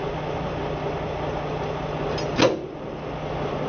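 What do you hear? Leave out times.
Semi-trailer landing gear being cranked by hand: a steady mechanical hum.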